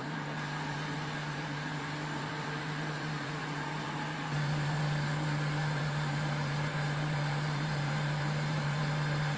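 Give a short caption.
A steady low mechanical hum over a constant hiss.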